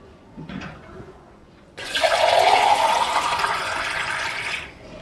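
Kitchen sink tap turned on, water gushing into a vessel held under it for about three seconds, starting suddenly and then easing off as it is shut.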